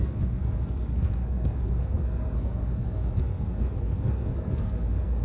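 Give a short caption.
Airliner cabin noise during the landing roll.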